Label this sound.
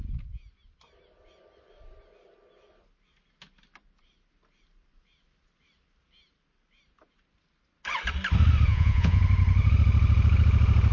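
motorcycle engine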